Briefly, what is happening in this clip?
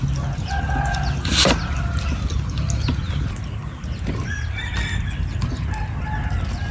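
Cleaver chopping down onto a wooden chopping block.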